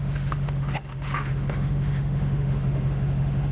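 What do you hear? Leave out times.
Land Rover engine running steadily at a low, even idle-like hum.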